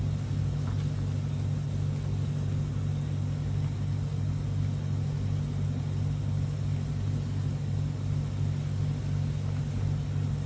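Steady low hum of a running kitchen appliance, even in pitch and level throughout.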